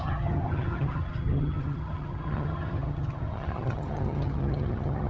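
Wind rumbling and buffeting on the microphone, with a couple of soft thumps about half a second and a second in.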